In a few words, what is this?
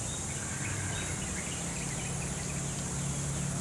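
songbird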